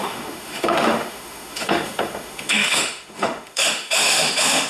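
Cordless drill-driver running in short spurts to drive small carburetor mounting bolts. There are three brief runs in the first three seconds, the third the loudest, then a longer run near the end.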